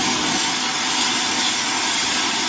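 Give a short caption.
Aerosol can of Rust-Oleum white spray paint hissing in one long, steady spray during a first coat.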